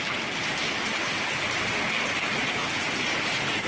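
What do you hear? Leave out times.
Steady rain falling on a paved street and parked cars, an even hiss of drops throughout.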